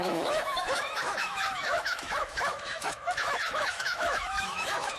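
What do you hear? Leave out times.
A dog barking and yipping in rapid, repeated short calls.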